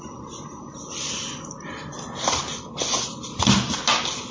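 A deck of tarot cards being handled and shuffled, the cards rustling and clicking. The deck is knocked against a tabletop about three and a half seconds in and again near the end, the first knock the loudest.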